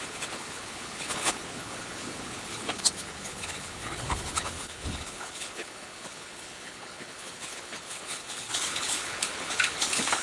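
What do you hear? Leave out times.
Hand-cranked coil winder turning, with light irregular clicks and ticks as enamelled copper wire is wound into coils for rewinding a burnt-out motor stator.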